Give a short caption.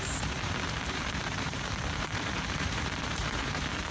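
Steady rain falling, an even hiss with many scattered drops ticking.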